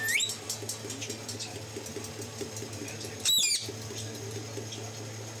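Pet parrot calling twice: a short rising whistle at the start and a loud, harsh squawk a little past halfway, over a steady low hum.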